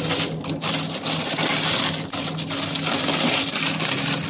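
Plastic oven bag crinkling and rustling in several uneven spells as it is handled and pulled open around a freshly roasted whole chicken.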